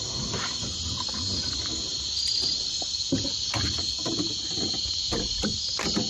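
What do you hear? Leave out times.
Crickets chirping in a steady, continuous high-pitched night chorus, with scattered knocks and rustles of handling over it.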